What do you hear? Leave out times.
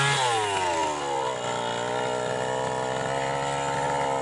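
Two-stroke chainsaw running and cutting into the trunk of a bayur tree, its engine pitch dropping and climbing back several times as the throttle is eased and the chain bites into the wood.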